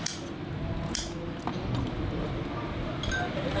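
Kitchen scissors snipping through cooked octopus tentacles: a few sharp metallic clicks, the two clearest about a quarter second and a second in, with fainter snips later.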